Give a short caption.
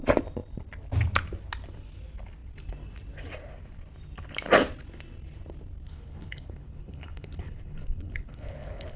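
Close-up mouth sounds of someone eating soft mashed boiled rice and potato by hand.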